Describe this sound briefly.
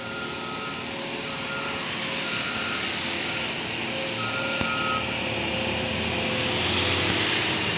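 Highway traffic passing.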